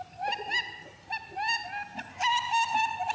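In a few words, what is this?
animal calls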